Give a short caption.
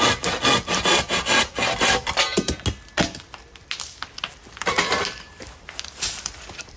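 Hand chisel paring and scraping the wooden window sill.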